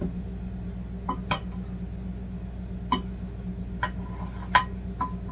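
Red nonstick forged-aluminum pots and pans knocking and clinking together as they are set down and stacked on a table. There are several light clinks, the loudest about four and a half seconds in, one ringing briefly, over a steady low hum.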